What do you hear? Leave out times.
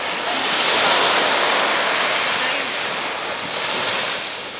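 Small waves breaking and washing up the sand.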